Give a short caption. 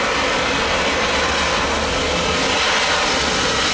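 Twin-engine widebody jet airliner's engines spooling up to takeoff thrust.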